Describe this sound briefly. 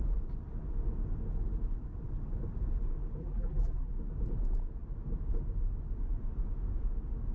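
A car driving on city streets: a steady low rumble of road and engine noise.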